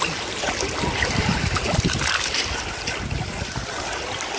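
Shallow sea water lapping and sloshing over rocks as a small dog wades through it, with a low rumble and a few small splashes and clicks scattered through.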